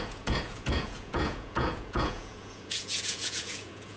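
Hand-sanding a small resin and burl wood blank on a sheet of sandpaper laid flat on a board. Even back-and-forth rasping strokes come about two a second, then a quicker run of short, higher scrapes near the end.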